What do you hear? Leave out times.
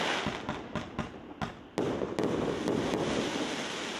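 A 100-shot consumer fireworks cake firing.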